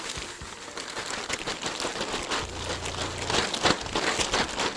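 A dust collector bag crinkling and rustling as it is shaken out, with sawdust pouring from it in irregular crackles.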